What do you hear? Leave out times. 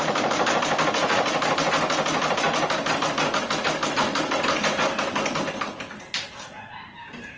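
Black domestic sewing machine running steadily, stitching fabric with a fast, even clatter.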